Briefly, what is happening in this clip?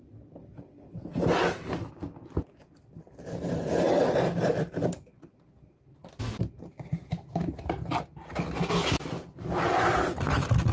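Corrugated cardboard shipping box being opened and handled by hand.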